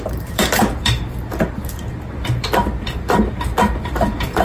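Light metal clicks and taps, about a dozen at an uneven pace, from a long screwdriver working against the bare metal of an SR20DET engine during teardown. A low steady hum sits underneath.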